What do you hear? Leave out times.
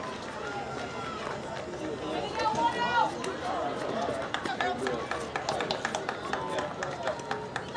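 High-pitched voices calling and shouting across a softball field.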